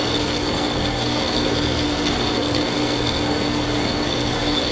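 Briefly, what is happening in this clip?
Steady hiss with a constant high whine and a low hum, the self-noise of a wildlife trail camera's built-in microphone, with no distinct sounds standing out.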